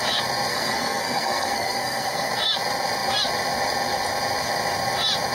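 Young great reed warbler giving short, harsh alarm calls close by, four times at uneven intervals, the second call the loudest, over a steady background noise.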